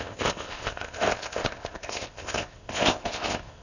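Clear plastic bag crinkling in irregular crackles, louder about a second in and again near three seconds, as a red silicone intake coupler is handled and pulled out of it.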